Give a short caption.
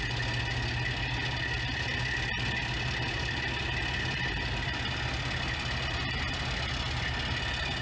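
A mobile crane's engine running steadily at idle: a constant low hum with a faint steady high tone above it.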